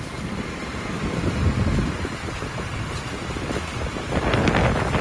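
Motorcycle running as it rides up close, mixed with heavy wind rumble on the microphone; the sound swells about four seconds in.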